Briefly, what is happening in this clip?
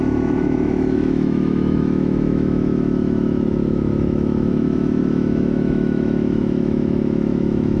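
Yamaha Grizzly ATV's single-cylinder engine running while under way.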